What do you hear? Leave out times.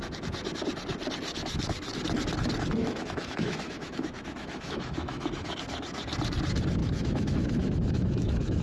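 Wet sanding of a plastic headlight lens with a water-soaked number one abrasive pad, a continuous uneven rubbing scrape in horizontal strokes.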